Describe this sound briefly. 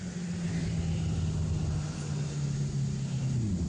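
Motor vehicle engine running steadily and getting louder.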